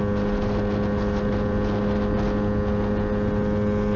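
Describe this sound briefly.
Lambretta GP125 scooter's single-cylinder two-stroke engine running at high revs on a top-speed run, its pitch creeping slowly upward as the scooter gathers speed.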